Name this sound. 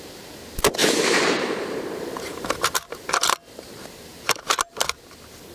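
rifle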